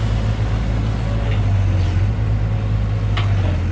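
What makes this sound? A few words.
excavator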